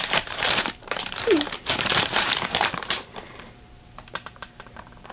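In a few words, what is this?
plastic packaging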